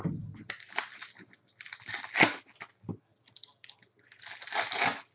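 Cellophane wrap and foil trading-card packs crinkling as hands handle them, in several bursts, loudest about two and a half seconds in and again near the end.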